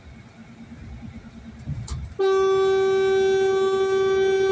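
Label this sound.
car horn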